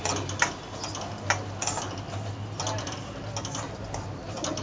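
Steel spoon scraping and clicking against a stainless-steel kadhai while stirring semolina roasting in ghee: a run of irregular clicks and scrapes, with sharper knocks about half a second and one and a half seconds in.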